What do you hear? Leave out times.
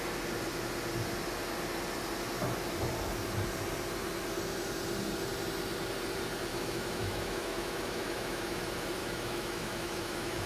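1995 Haas VF-3 CNC mill machining an aluminium block: a steady hiss from the mist blast at the cutter over a steady hum from the running spindle.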